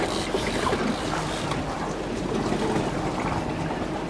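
A boat's steady low engine rumble with water sloshing and trickling along the hull, and faint voices in the background.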